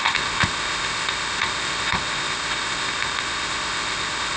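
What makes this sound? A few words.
raindrops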